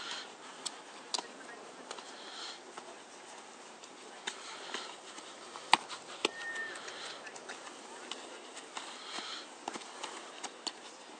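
Footballs being kicked by children in a dribbling drill: scattered sharp kicks, the loudest about five and a half seconds in, over faint distant children's voices.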